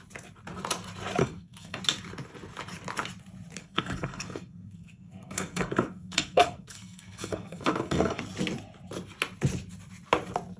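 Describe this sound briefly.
Packaging being handled and opened.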